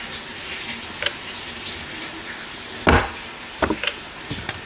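A few sharp taps and clicks on an iPad's glass screen: a faint one about a second in, one loud knock about three seconds in, then a few lighter clicks.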